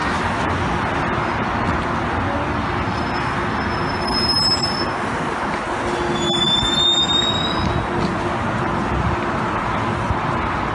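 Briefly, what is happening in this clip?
GO Transit bilevel passenger coaches rolling past on the rails and slowing to a stop, a steady rumble of wheels on track.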